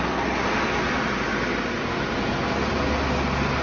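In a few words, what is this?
bus traffic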